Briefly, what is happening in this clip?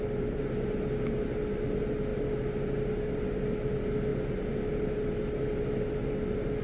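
Hot air rework station blowing at a reduced airflow setting through a 9 mm nozzle: a steady fan hum with one constant tone, while solder is wicked off a BGA chip's pads.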